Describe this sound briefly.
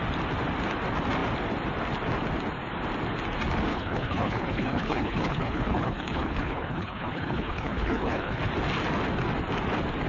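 Wind and rain from a close F3 tornado hitting a ground-level probe camera: a loud, steady rushing noise.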